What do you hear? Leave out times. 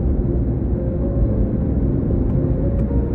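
Car driving along without stopping: steady road and engine noise, a low rumble with a faint engine hum.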